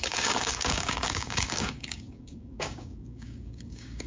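Foil booster pack wrapper of a Yu-Gi-Oh! card pack crinkling as it is torn open, for about the first two seconds, loudest about a second in. Then only quiet handling of the cards, with one faint tap near three seconds.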